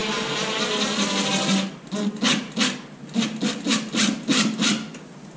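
Cordless drill driving a screw into a wall: one continuous run of about two seconds, then about eight short trigger bursts in quick succession as the screw is tightened.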